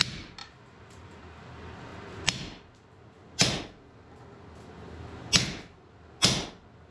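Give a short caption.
Hammer blows on a handled top tool set on a red-hot wrought iron bar over the anvil, each a sharp metallic strike with a brief ring.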